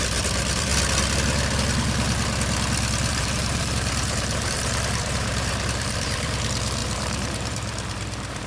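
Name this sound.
aircraft engine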